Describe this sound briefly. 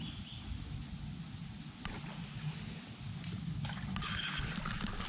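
Insects buzzing in one steady high tone over a low rumbling noise.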